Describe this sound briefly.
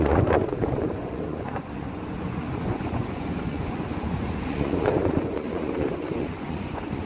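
Gale wind blowing hard across the microphone, a steady rushing noise that swells briefly in gusts.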